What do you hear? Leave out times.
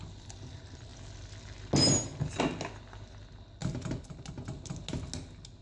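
A metal fork mashing and whisking banana and egg into pancake batter in a plastic mixing bowl, with quick runs of clicks and taps against the bowl and a few louder knocks.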